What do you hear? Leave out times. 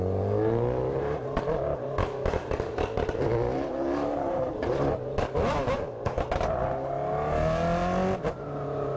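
Honda sport motorcycle with a loud exhaust, revving up through the gears and easing off several times, its pitch climbing and dropping with each pull, with sharp pops and crackles from the exhaust between pulls.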